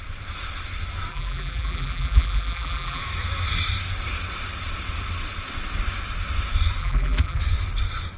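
Skis sliding and carving over snow on a downhill run, a steady hiss, with wind buffeting the helmet camera's microphone as a rumble that rises and falls.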